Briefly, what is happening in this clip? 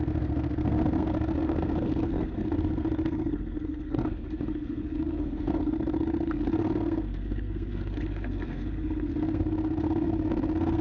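Honda NC700's parallel-twin engine running steadily as the motorcycle rides a rough gravel track, with occasional knocks and rattles from the bumps.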